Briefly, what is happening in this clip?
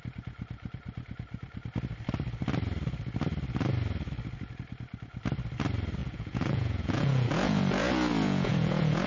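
2012 Kawasaki ER-6n parallel-twin engine through a full Akrapovic exhaust with the dB-killer removed.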